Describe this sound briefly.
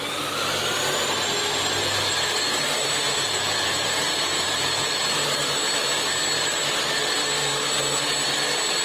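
Electric drywall sander with a dust-extraction hose, worked against a plastered ceiling.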